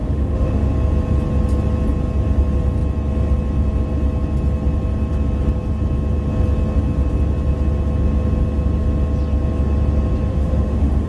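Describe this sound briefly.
Steady cabin noise of an Airbus A319 in flight, heard from a seat over the wing: a deep, even engine drone and airflow rumble with several steady whining tones on top.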